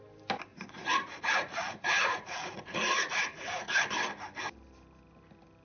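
A flat hand file rasping on a small silver bezel ring held against a wooden bench pin. Quick strokes, about three a second, start about half a second in and stop about four seconds later.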